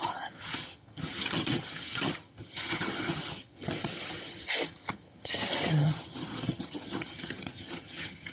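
Paper Lenormand cards being swirled and slid across a quilted bedspread and drawn from the spread: irregular papery swishes and scrapes with a few sharper clicks.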